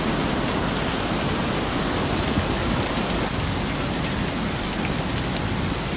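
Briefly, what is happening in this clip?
Rushing water of a river waterfall and rapids, a steady even hiss.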